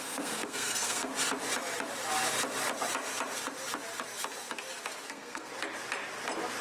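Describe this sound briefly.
Hand-tool work on wood.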